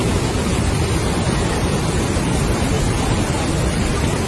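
Floodwater pouring through the arches of a stone weir, a loud, steady rush of water.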